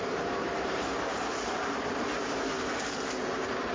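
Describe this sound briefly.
Field of NASCAR stock cars running at racing speed around the oval, their V8 engines making a steady loud roar. The pitch of single cars slides up and down as they pass.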